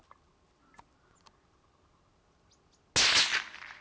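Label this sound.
rifle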